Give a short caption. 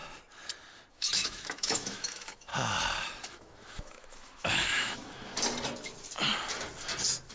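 Irregular clunks, knocks and scraping as scrap metal and a loaded sled are hauled and handled over snow and ice.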